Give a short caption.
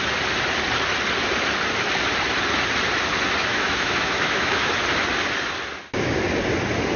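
Mountain stream rushing and splashing down a small cascade between boulders: a steady hiss of moving water.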